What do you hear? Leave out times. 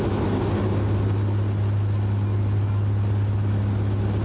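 Cabin sound of a DHC-8 Q400 turboprop's two Pratt & Whitney PW150A engines spooling up to takeoff power.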